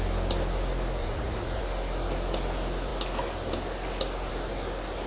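Five faint, sharp clicks spaced irregularly over a few seconds, against a low steady hum and faint hiss.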